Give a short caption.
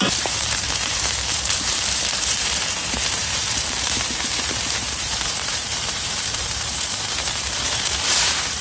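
Beef burger patties sizzling steadily on a hot steel flat-top griddle.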